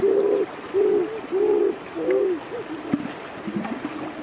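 Clay pot held under in a running stream, glugging as air bubbles out while it fills: short, hollow, pitched glugs about two a second, thinning out after about three seconds, over the stream's rushing water.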